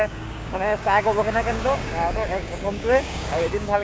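A person talking, with a steady low rumble of passing road traffic underneath.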